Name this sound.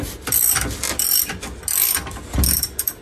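jack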